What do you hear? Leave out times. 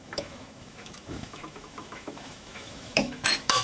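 Die cutting a thread on a steel bar, the lathe headstock turned by hand against the die in its tailstock holder.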